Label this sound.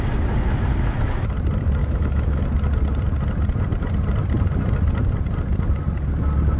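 motorcycle engine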